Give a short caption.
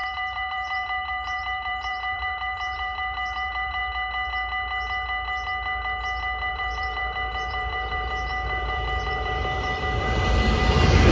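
Dutch level-crossing warning bells ringing steadily in a fast repeating pattern.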